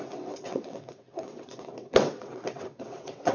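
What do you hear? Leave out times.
Clear plastic blister tray of a boxed collectible figure being handled and lifted out of its cardboard box: crinkling and clicking plastic.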